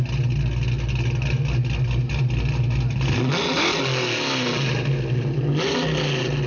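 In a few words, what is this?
car engine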